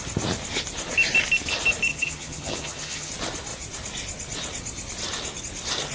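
Crickets chirring steadily in a fast, pulsing high trill, with a short run of about seven quick high pips about one and a half seconds in and a few scattered light knocks and scrapes.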